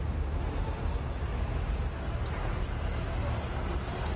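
Steady city street noise with a low traffic rumble.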